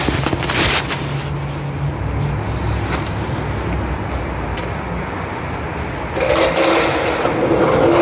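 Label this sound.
machine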